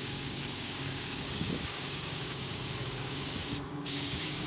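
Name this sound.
spray gun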